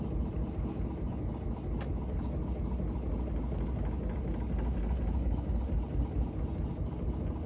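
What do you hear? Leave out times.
Fishing boat's engine idling, a steady low throb.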